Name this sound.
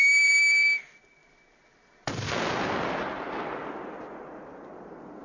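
firework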